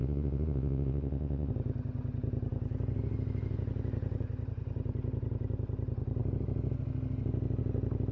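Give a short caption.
KTM 1090 Adventure R's V-twin engine running steadily at low revs while the motorcycle rolls slowly.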